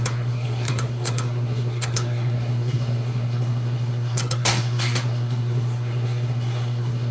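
Video slot machine's reel-stop clicks during automatic bonus spins: short sharp clicks in groups of two or three, one group every one to two seconds, the loudest a little after four and a half seconds in. A steady low hum runs underneath.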